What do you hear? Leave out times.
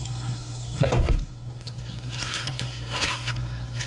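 Hands working around a water heater's top fittings: scattered light clicks, taps and scrapes.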